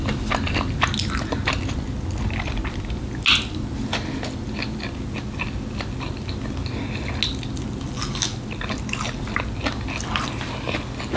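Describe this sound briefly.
Mouth chewing.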